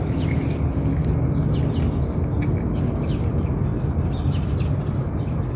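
Cat crunching dry kibble, with short crisp crunches several times a second over a steady low outdoor rumble.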